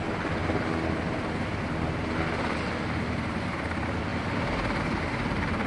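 Navy MH-60 Seahawk helicopter hovering low: steady, loud rotor and turbine noise.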